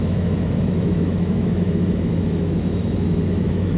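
Skyranger Swift 2 microlight's 100-horsepower engine and propeller droning steadily, heard from inside the cockpit, with a faint steady high whine over it.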